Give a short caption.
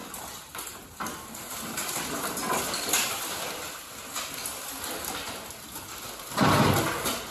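Bare MG Midget steel bodyshell being turned by hand on a rotisserie spit: scattered knocks and clanks from the shell and the spit's pivot.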